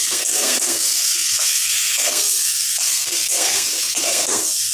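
Metal spatula stirring boiled potatoes and spice paste in a steel kadai, scraping and knocking against the pan several times over a steady frying sizzle.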